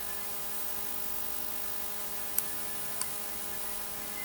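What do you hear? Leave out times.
Steady electrical hum made of several constant tones, with a few faint clicks.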